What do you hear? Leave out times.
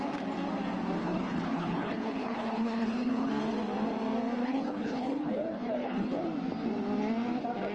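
Several 1600 cc autocross buggies racing together on a dirt track. Their engines rev high and drop back again and again as the drivers shift and work through the corners, with several engine notes overlapping.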